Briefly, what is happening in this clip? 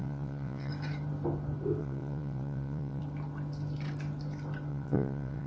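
Steel ladle stirring and lifting sheer khurma, a milky vermicelli pudding, in a bowl: faint liquid slopping with a few soft knocks.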